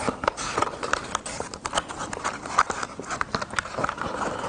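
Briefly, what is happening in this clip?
A small paperboard snack box being pried and torn open by hand: a dense, irregular run of cardboard clicks, creaks and crackles.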